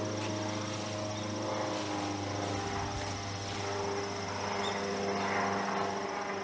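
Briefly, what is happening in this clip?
Insects trilling in a steady high pulse over a low hum of several held tones.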